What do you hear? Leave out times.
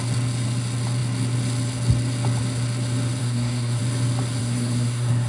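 Steady electrical mains hum, with three soft low thumps along the way.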